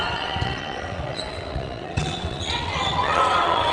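Volleyball rally on a wooden court in a large, echoing sports hall: sharp hits of the ball, high squeaks from shoes, and players calling out.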